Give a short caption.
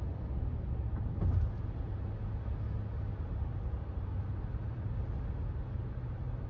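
Tyre and road noise of a car driving over a highway bridge, heard inside the cabin: a steady low rumble.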